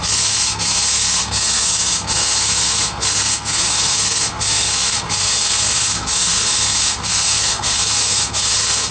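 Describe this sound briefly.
CO2 laser cutting machine cutting 4 mm wood: a loud steady hiss of air blowing from the cutting head, broken by many brief gaps as the head moves between cuts.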